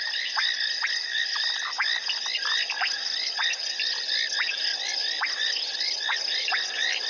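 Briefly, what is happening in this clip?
Night chorus of frogs.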